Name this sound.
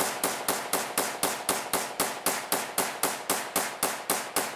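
rifle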